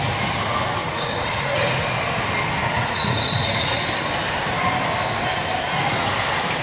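Basketball game in a gym: a ball bouncing on the court over the steady background noise of the hall.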